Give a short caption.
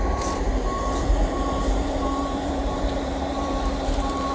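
A vehicle's reversing alarm beeping at an even pace over the steady running of its engine.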